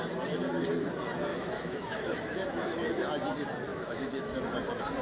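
Indistinct chatter of several people talking close to the microphone, with no single clear voice.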